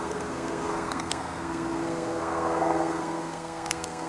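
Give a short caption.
A steady low motor hum with faint scattered ticks.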